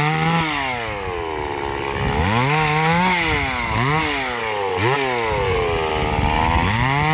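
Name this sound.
chainsaw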